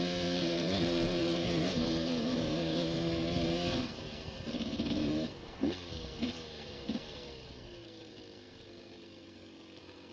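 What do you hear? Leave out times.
Motorcycle engine pulling hard with a steady note.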